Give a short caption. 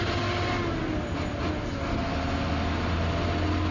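Heavy truck's diesel engine heard from inside the cab, pulling through the gears: its note rises steadily.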